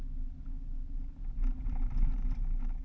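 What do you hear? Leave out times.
Car driving on a dirt track, heard from inside the cabin: a steady engine drone under the rumble of tyres on the unsealed road.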